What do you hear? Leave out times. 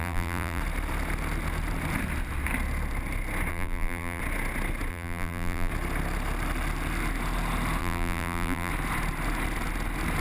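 Briggs & Stratton single-cylinder four-stroke kart engine running at racing speed, heard onboard, its note rising and falling as the kart accelerates and brakes through the corners.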